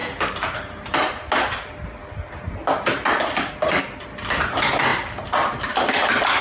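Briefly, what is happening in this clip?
Plastic sport-stacking cups being rapidly upstacked and downstacked on stacking mats by two stackers at once: a busy clatter of light plastic clacks.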